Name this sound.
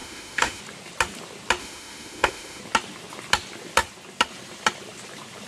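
tapping tool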